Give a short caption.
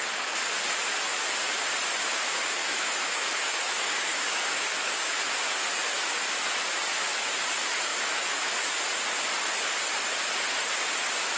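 Staged-combustion liquid rocket engine firing steadily in a hot-fire test: a loud, constant rushing noise without pitch or pulses, heavy in the highs with no low rumble, as in a long steady-state burn.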